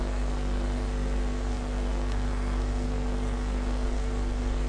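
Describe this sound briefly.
Steady electrical mains hum with many overtones, picked up by the recording microphone.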